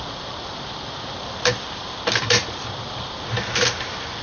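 Sewer inspection camera's push cable being fed down the line, with a handful of sharp clicks and knocks over a faint steady hiss. The loudest knock comes about halfway through.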